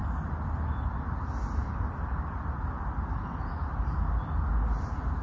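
Steady outdoor background noise with a low rumble and hiss, and a few faint, distant bird chirps.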